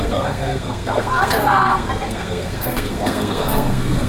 Xindian, Shitan Township, Miaoli County - Parking lot
Parking lot in convenience store, traffic sound, Many high school students gather in chat, Many heavy motorcycle enthusiasts gather here to chat and take a break, Binaural recordings, Sony PCM D100+ Soundman OKM II
1 November 2017, ~21:00